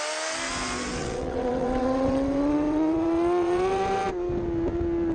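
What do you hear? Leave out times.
Onboard sound of a J-GP2 600cc four-stroke racing motorcycle engine at high revs, its pitch climbing as it accelerates and sweeping down as it slows for corners, with a few sharp breaks at gear changes.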